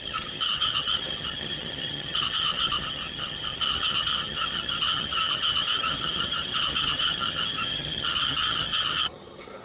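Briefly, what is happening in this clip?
A chorus of frogs calling: many repeated, pulsed croaks overlapping.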